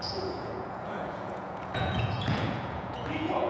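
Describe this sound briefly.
Basketball game on a hardwood gym floor: a ball bouncing as it is dribbled and sneakers squeaking in short high chirps, echoing in a large hall.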